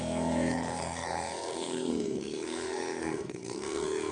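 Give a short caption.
Small experimental aircraft engine running on a test stand.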